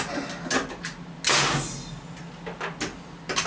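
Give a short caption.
Pneumatic nail gun driving nails into wooden framing.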